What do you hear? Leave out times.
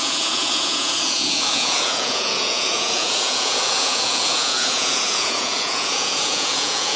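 Hose-fed gas torch, used as a flamethrower, blasting flame onto a pile of burning sticks with a loud, steady jet-like hiss.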